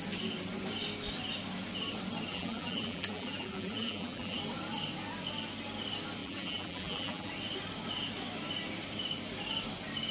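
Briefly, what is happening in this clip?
A steady high chirping of insects.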